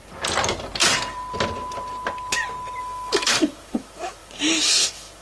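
A steady 1 kHz test tone played back from a test-tone reel on an Akai GX-260D reel-to-reel deck for playback calibration. It starts with a loud click about a second in and cuts off with another click about two and a half seconds later, amid small knocks and rustles of hands working the deck and leads.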